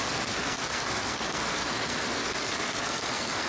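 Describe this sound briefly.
Heavy rain falling steadily on a paved street and sidewalk, an even hiss with a few nearby drops ticking.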